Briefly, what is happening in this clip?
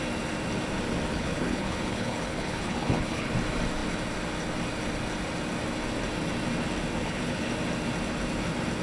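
Steady hiss with a few faint steady hum tones underneath: the background noise of the recording, with no other sound standing out.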